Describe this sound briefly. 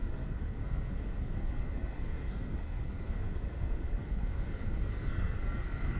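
Wind rumble on an action camera's microphone while riding a Honda CB150R motorcycle in traffic, with engine noise underneath.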